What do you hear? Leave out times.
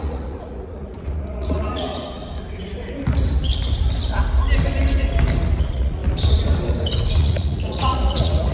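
Basketball bouncing on a wooden gym floor during live play, sharp repeated thuds, with players' voices and calls, all echoing in a large hall.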